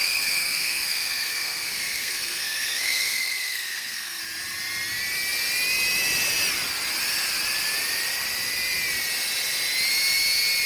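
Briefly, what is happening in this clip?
Darwin FPV CineApe 25 cinewhoop drone on a 4S battery, its brushless motors and 63 mm ducted five-blade Gemfan props whining as it flies, recorded on the drone itself.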